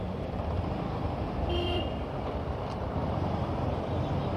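Motorcycle riding slowly through city traffic: steady engine and road noise, with one brief vehicle horn beep about two seconds in.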